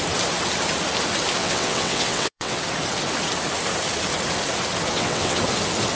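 Steady, even rain-like hiss that cuts out for an instant about two and a half seconds in.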